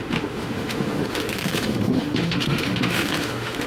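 Small metallic clinks and rustling as a handbag's metal chain strap and leather body are handled on a glass display counter, with one sharper click about two-thirds of the way through.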